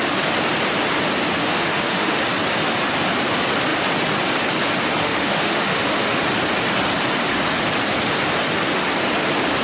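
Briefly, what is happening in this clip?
Steady rushing of flowing water.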